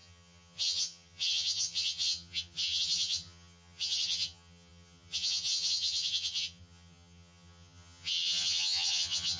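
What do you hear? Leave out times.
Caged flamboyan songbird singing vigorously (gacor): repeated bursts of rapid, high, chattering trills, each broken off by a short pause before the next.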